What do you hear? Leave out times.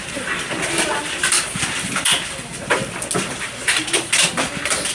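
Classroom desk noise as students get out paper and pencils: irregular sharp knocks and clicks from desks, binders and pencils, with paper handling and a faint murmur of children's voices.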